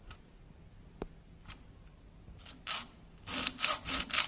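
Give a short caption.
Plastic label wrapper of a Xiaomi phone battery pouch being scraped and peeled off by hand.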